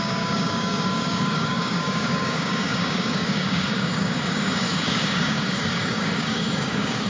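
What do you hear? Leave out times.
Model Eurocopter Lama helicopter's small jet turbine engine running with a high whine that climbs slowly in pitch as it spools up, over the steady rush of the spinning rotors.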